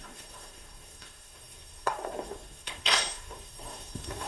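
Wooden spatula stirring and scraping thick onion-masala paste around a nonstick kadai as it fries with a light sizzle. It starts soft, and there are louder scrapes about two and three seconds in.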